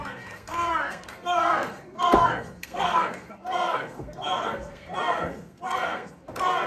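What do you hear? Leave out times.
Wrestling crowd chanting in rhythm.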